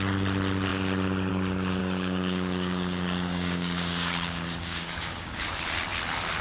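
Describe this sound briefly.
Engine noise of an airliner passing close by: a steady loud rush.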